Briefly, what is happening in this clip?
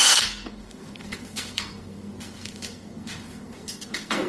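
Cordless drill spinning a paddle mixer to blend two-part epoxy resin and hardener.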